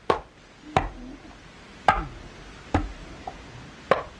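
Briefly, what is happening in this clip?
Repeated sharp blows of a hand tool striking wood.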